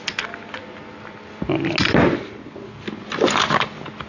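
Handling noise as a plastic parts packet is picked up: light clicks, then a loud crinkling rustle about two seconds in and a second, higher one near the end.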